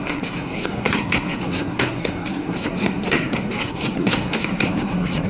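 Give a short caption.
A small deck of paper word cards shuffled by hand, overhand: a quiet, irregular run of soft card flicks and taps.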